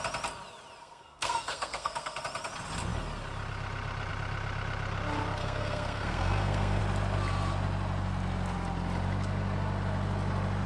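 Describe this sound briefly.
Mahindra compact diesel tractor engine revving up and running under load while the front loader pushes brush, its pitch stepping up and down.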